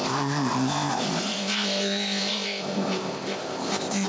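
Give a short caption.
Several small two-stroke 65cc motocross bikes revving hard and dropping off, their overlapping engine notes rising and falling as they ride past, louder in swells.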